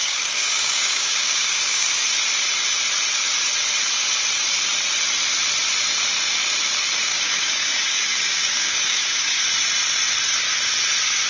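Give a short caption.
Milling machine rough-cutting a pocket in a metal block with an end mill, under a steady hiss of spray from the coolant nozzle aimed at the cut.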